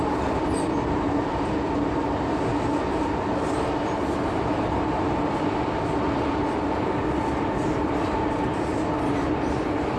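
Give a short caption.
MTR Tsuen Wan Line M-Train running at a steady speed, heard from inside the passenger car: a continuous rumble of wheels and running gear with a steady hum underneath.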